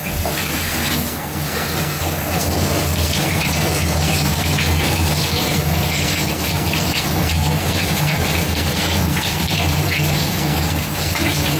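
A shower running into a bathtub, with steady hissing and spattering water. A low steady hum sits underneath.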